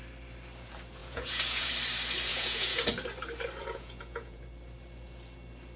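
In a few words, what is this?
water tap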